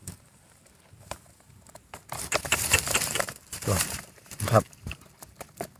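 Rustling and scattered light ticks and taps as a catch of live small fish and shrimp is handled in a perforated plastic basket, busiest about halfway through.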